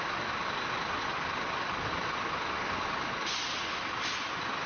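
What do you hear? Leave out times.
A large vehicle running steadily, growing slightly louder.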